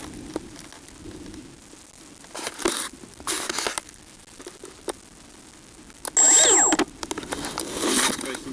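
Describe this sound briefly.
Close handling noise on a foam RC plane's onboard camera microphone: fingers rubbing, scraping and tapping on the camera and airframe in irregular crackling bursts.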